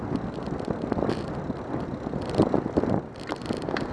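Wind on the microphone of a bicycle-mounted camera while riding, with tyre and road noise and scattered short rattles and clicks from the bike.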